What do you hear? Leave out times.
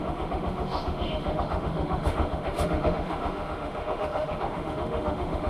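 Motorcycle engine of a stationary motorcycle-sidecar tricycle idling steadily.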